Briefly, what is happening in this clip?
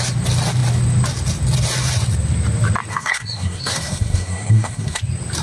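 A motor engine runs steadily close by.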